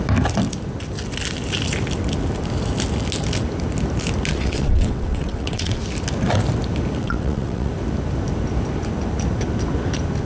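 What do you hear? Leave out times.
Crispy fried chicken being pulled apart by hand.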